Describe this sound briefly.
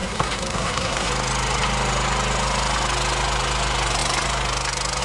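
Mini excavator's engine running steadily.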